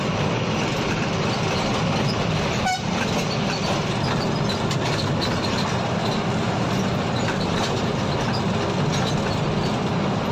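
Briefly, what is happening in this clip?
Steady engine drone and road noise of a truck cruising down the highway, heard from inside its cab, with a constant rattle.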